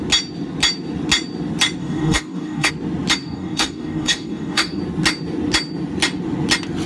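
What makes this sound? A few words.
hammer on anvil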